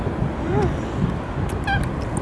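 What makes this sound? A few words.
waterfowl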